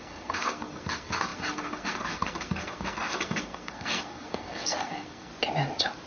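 Pen scratching on paper in short, irregular strokes, faint, as characters are written out. A brief murmured voice comes near the end.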